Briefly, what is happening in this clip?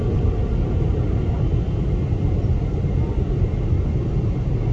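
Jet airliner cabin noise: the steady rumble of engines and airflow heard from a passenger seat.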